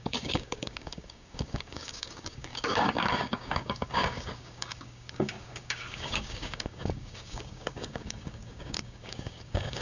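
Handling noises: scattered clicks, knocks and rustles, as of a camera being moved and set down and things being handled, over a faint steady low hum. No siren is sounding.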